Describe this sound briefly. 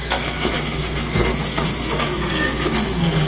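Many domestic cats meowing over and over, separate calls overlapping one another, as they clamour to be fed. A steady low hum runs underneath.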